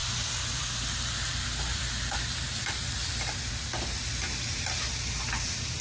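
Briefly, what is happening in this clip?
Cubed steak searing in a hot skillet: a steady sizzle, with scattered clicks of metal tongs against the pan as the pieces are turned.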